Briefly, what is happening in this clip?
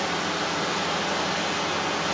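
Construction machinery engines running steadily: a constant drone with several steady tones that holds unchanged throughout.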